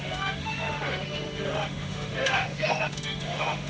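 Off-road pickup truck's engine idling steadily, with no revving.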